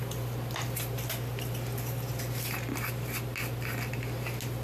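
Scattered light clicks and taps of a small glass jar of dry mica flakes being handled and its screw lid twisted off, over a steady low hum.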